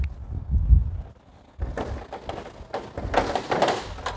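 Wind buffeting the microphone with a low rumble for the first second. Then, from about two seconds in, a run of sharp metallic clicks and rattles from a trailer's steel rear door and its locking hardware being handled.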